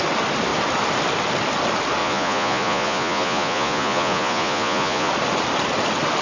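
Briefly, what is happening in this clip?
Mountain stream rushing steadily over rocks.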